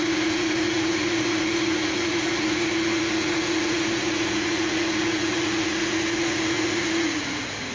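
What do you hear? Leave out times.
Hoover Supremacy canister vacuum's motor running with a steady whine and rush of air.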